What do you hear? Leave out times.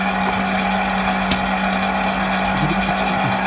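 Stand mixer's motor running steadily, its dough hook turning a dry, crumbly flour mixture in a stainless steel bowl.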